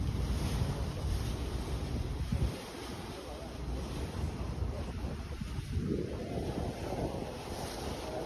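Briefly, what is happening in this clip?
Wind buffeting the microphone on the deck of a moving ferry, over the rush of water past the hull.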